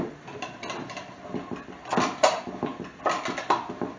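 1915 hand-cranked glass-jar butter churn being cranked: its gears and paddle clicking and clunking irregularly, a few knocks a second, as it churns cream.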